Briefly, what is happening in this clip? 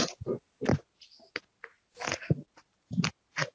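A string of about a dozen short, irregular clicks and knocks, some with brief scraps of sound between them.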